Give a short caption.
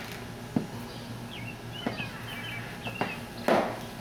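Several knocks and taps against a wooden front door and its metal handle as a small child handles them.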